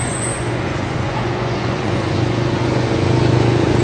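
A motor vehicle's engine running with a steady low hum, growing louder about three seconds in.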